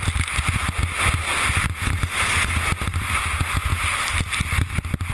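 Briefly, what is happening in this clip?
Wind rushing and buffeting over a helmet-mounted action camera at downhill racing speed, a continuous deep rumble full of irregular gusty flutters, with skis scraping and chattering over the hard-packed snow beneath.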